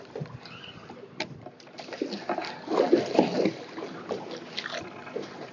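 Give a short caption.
Water slapping and sloshing against the hull of a small boat drifting at sea, with scattered knocks and clicks.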